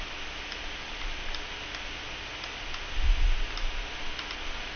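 Computer mouse clicking every so often over a steady hiss, with a dull low bump a little after three seconds in.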